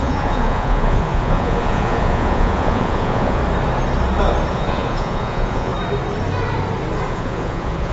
Vaise, Lyon, France - Cloches de l'église de l'Annonciation
Volées de cloches, place de Paris, dimanche à 11 heures, enregistrées de ma fenêtre